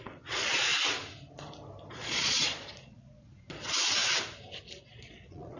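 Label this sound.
spray paint can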